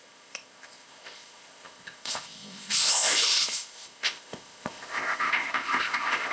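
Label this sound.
cordless drill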